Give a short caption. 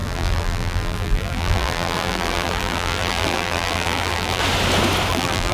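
Small waves washing onto a sandy beach, with wind rumbling on the microphone.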